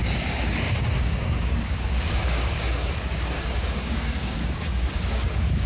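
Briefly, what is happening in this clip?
Wind buffeting the microphone with a low, uneven rumble, over a soft wash of small lake waves on a sandy shore.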